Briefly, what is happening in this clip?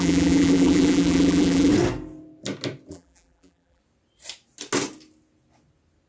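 JUITA industrial sewing machine stitching a fabric strip onto a patchwork block in two steady runs.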